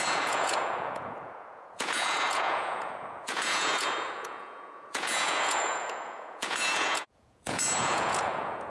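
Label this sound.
rifle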